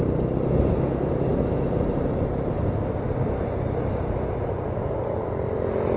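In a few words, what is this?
motorcycle engine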